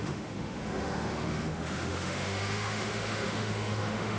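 A motor engine running close by over street traffic, getting louder about two seconds in.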